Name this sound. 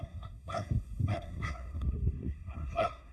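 goose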